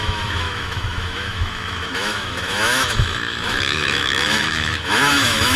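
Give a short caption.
Onboard sound of a 2007 Suzuki RM250 two-stroke motocross engine, revving up and dropping back repeatedly as the throttle is worked. Wind buffets the camera microphone throughout.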